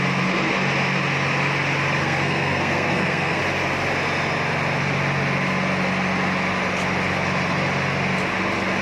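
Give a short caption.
A steady low mechanical hum under a constant even hiss, like a motor or fan running.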